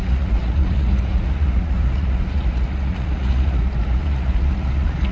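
Wind buffeting the microphone with a low, fluttering rumble, over small waves splashing against the concrete blocks of a breakwater.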